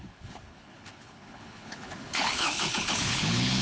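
A car engine cranks and starts a little over two seconds in, its revs flaring up near the end, with wind buffeting the microphone.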